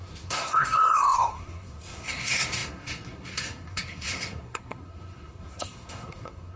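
African grey parrot vocalising: a short whistle falling in pitch about half a second in, then a string of short harsh calls and a few sharp clicks.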